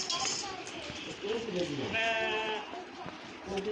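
A farm animal bleating once about two seconds in, a short quavering call lasting under a second. There is also a sharp snap near the start, over faint background voices.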